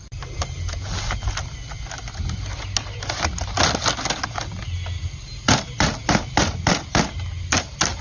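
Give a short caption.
Bamboo being worked by hand.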